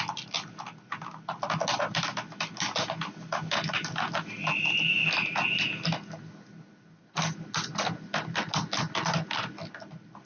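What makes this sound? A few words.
keyboard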